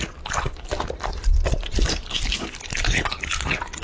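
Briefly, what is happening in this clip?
Border collie eating raw meat from a plate: an irregular run of chewing clicks and mouth smacks.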